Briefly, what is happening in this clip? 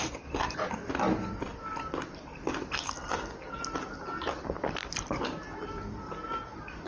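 Close-up eating sounds: biting and chewing of oven-roasted chicken wings, heard as a scatter of small wet crackles and smacks.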